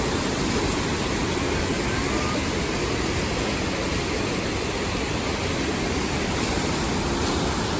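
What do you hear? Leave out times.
Mountain waterfall and the whitewater creek cascading over rocks below it: a steady, loud rush of falling water.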